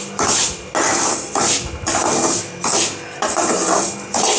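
Slotted metal spatula scraping against the inside of an aluminium kadai as semolina is stirred and roasted in ghee, about two strokes a second.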